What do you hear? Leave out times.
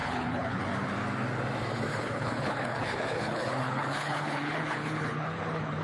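Banger racing cars' engines running and revving, their pitch rising and falling, over a steady loud noise of several cars on the track.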